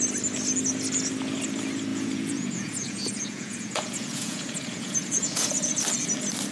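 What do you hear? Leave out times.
Long iron digging bar striking hard, dry paddy soil while digging out a field-crab burrow.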